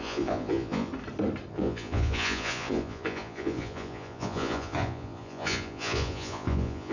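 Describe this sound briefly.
Golden retriever sniffing at close range.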